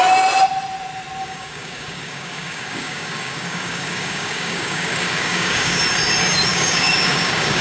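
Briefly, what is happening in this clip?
Steam locomotive whistle.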